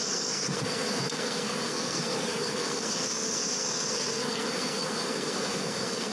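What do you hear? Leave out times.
Steady buzzing hum of honey bees over an open hive.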